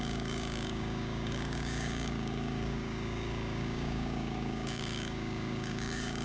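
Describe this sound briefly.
Small outboard motor running steadily at an even speed.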